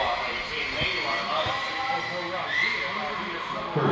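Indistinct voices talking, over a faint steady high whine from radio-controlled stock cars running on the track, rising briefly near the end.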